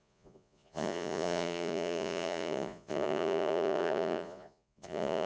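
Stick hand blender puréeing cooked vegetables with a little broth in a tall beaker. The motor runs in three bursts: the first starts about a second in, the second follows after a brief stop around three seconds, and the third starts near the end.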